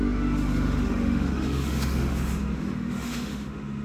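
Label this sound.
vehicle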